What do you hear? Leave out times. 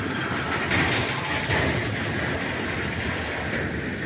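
Steel deck plates of a pontoon bridge rattling and clattering in a loud, steady rumble, the noise the iron bridge makes when vehicles cross it.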